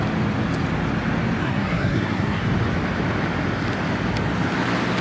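Steady hum of road traffic, an even low rumble of passing vehicles.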